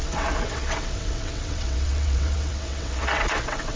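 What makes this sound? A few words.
computer keyboard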